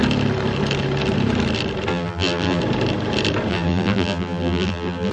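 Off-road ATV or side-by-side engine running at low, slightly varying revs, with irregular clattering and knocking throughout.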